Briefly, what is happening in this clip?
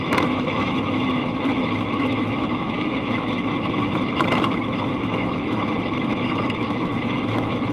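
Dune buggy engine running steadily as the buggy drives along a dirt track, with a few sharp knocks as it jolts over bumps.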